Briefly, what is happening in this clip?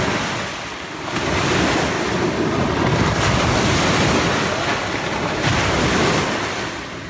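Small ocean waves breaking and washing up a coarse sand and pebble beach.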